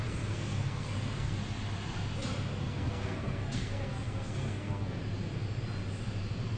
Freeport, Birżebbuġa, Malta - Freeport administration cantina
Freeport administration building, cantina
(SD702, DPA4060)